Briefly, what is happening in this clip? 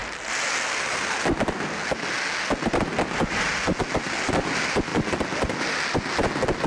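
Fireworks fired at close range in a dense, continuous barrage: rapid bangs and crackling, with no pause.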